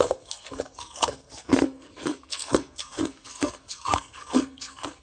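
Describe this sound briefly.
Hard frozen ice being bitten and chewed: many sharp, irregular crunches.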